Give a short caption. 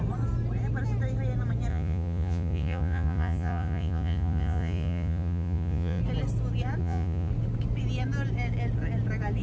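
Steady low drone of a car's engine and road noise heard from inside the cabin while driving, with voices talking over it at times.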